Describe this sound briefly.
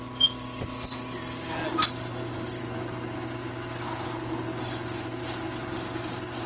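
A drill press runs with a sanding pad in its chuck, rubbing and scraping against the flat face of an aluminium amplifier heatsink as the block is moved about beneath it, over a steady motor hum.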